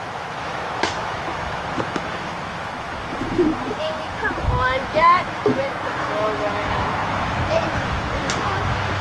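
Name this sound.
tennis racket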